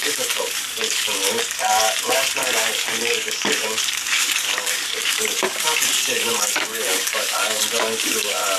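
Cooked penne sizzling in a hot pan while two wooden spatulas toss and stir it, with a few sharp knocks of wood against the pan.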